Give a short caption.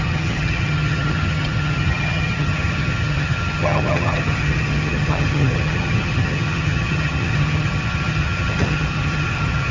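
A steady low hum with several thin, steady high whining tones above it, and faint voices in the background.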